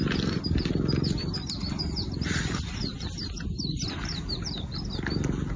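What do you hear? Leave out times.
Domestic cat purring while being stroked: a low, steady, pulsing rumble, with faint repeated high chirps in the background.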